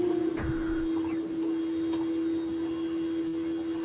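A faint steady hum at a single pitch, carried on a video-call audio line, with a brief soft noise about half a second in.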